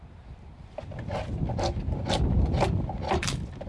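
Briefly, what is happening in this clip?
Curved hand blade paring shavings from the groove of a log.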